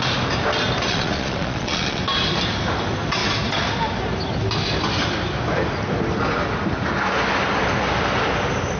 Place du Capitole, Toulouse, France - Work in Progress
Work in Progress, Bird, trafic car, Metallic Sound
captation Zoom H4n4
France métropolitaine, France, 5 May 2021